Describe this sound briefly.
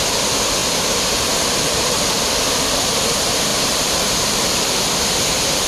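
Waterfall cascading down a rock face into a pool: a steady, unbroken rush of falling water.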